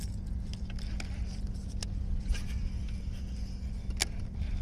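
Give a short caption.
Light clicks and rattles of a baitcasting reel and tackle being handled, with a couple of sharper clicks, over a steady low rumble.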